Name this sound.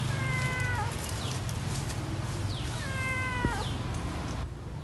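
cat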